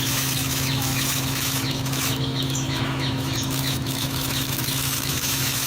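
Thin plastic bag crinkling and rustling in the hands as it is fitted over a grafted plant stem, a string of small irregular crackles, over a steady low hum.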